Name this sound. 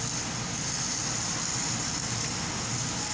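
welding arc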